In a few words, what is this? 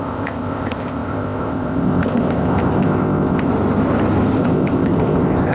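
computer keyboard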